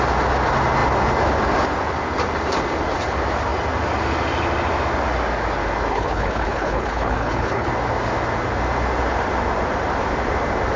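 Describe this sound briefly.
Steady rumbling roar of an Airbus A321's jet engines on final approach.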